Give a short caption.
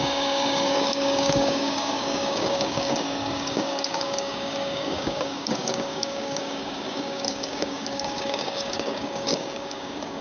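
Underwater mechanical whine, like a motor heard through water: steady low tones with higher tones sweeping slowly up and down, over many scattered small clicks and taps.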